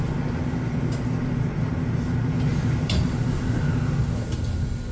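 Seoul subway Line 9 train running, heard from inside the carriage: a steady low rumble, with one sharp click about three seconds in.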